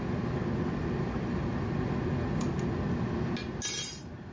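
Steady low rushing noise, with a few light clicks of a metal spoon on a cooking pot. Near the end comes a loud clatter as the spoon is set down on the tiled counter.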